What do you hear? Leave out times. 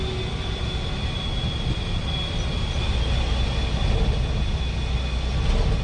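Road vehicle running, a steady low rumble of engine and road noise.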